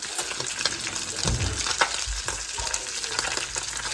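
Whole small tilapia frying in hot oil in a cast iron skillet: a steady sizzle dotted with frequent sharp crackles and pops.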